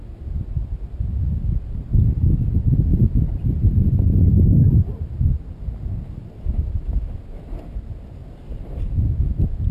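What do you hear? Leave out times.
A horse stepping and shuffling in loose sand: dull, low hoof thuds that come in irregular surges.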